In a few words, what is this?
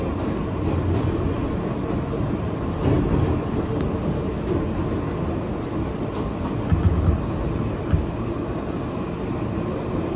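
subway train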